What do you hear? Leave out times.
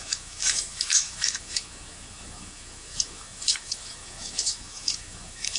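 Handling noise from a camera lens being worked by hand: scattered small clicks and light scrapes as a rubber cone tool is twisted on the front of an Olympus Zuiko 100mm f/2.8 lens to unscrew its front ring, and the lens is turned in the hands. The clicks come at irregular intervals, a few of them sharper than the rest.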